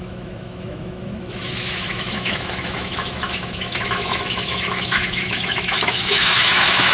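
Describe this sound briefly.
Fries deep-frying in a skillet of hot oil, a loud steady sizzle.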